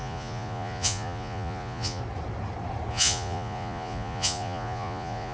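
Sharp clicks from locking a GoPro Hero 10 into its Ulanzi case: four clicks about a second apart, the third the loudest, over a faint steady hum.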